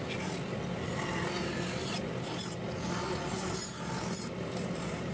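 Vertical band saw running and cutting through a small block of wood: a steady rasp of the blade in the wood over the saw's low hum.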